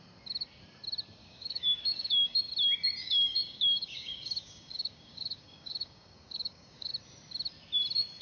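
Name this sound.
cricket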